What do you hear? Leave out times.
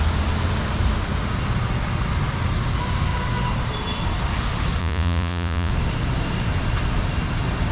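Street traffic on a wet road, a steady rumble and hiss.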